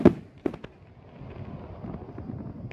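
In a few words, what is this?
fireworks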